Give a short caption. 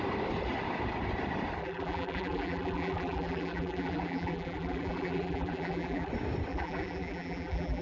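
A ChS7 electric locomotive and its passenger cars rolling into the station, the wheels clattering over rail joints and switches.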